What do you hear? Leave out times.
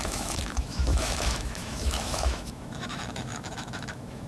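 Wire whisk beating browned butter into thick financier batter in a glass bowl: wet stirring with the wires clicking and scraping against the glass.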